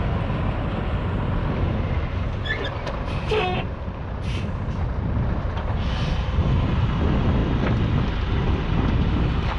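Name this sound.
truck engine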